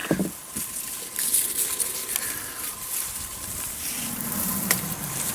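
Peach-tree leaves and twigs rustling as ripe peaches are pulled off by hand and handled over a plastic crate, with a few light knocks.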